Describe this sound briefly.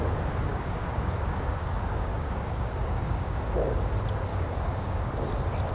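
Outdoor ambience: a steady background rush with a few faint, short, high bird chirps scattered through it.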